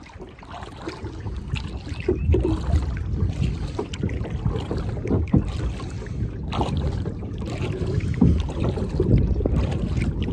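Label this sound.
goose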